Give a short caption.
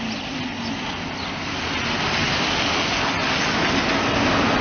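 Diesel buses pulling away and driving past on a wet road: a steady engine drone with tyre hiss.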